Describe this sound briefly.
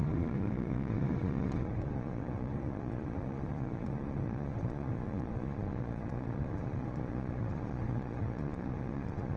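Steady engine drone of fire apparatus running at a vehicle fire.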